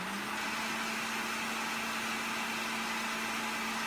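Electric food processor switched on: the motor spins up over about half a second, then runs steady at full speed, churning crushed biscuits in the bowl.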